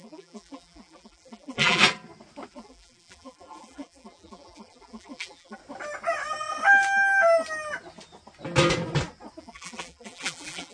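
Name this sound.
chicken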